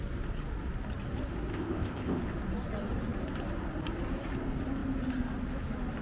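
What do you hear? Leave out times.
City street ambience: a steady low rumble of traffic with people talking in the background.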